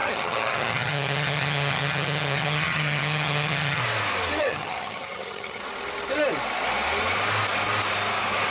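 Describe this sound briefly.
Car petrol engine running with the intake hose off its freshly cleaned throttle body.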